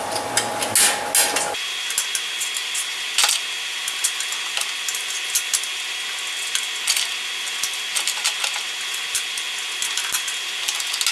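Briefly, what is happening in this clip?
Hand-handling of small hardware.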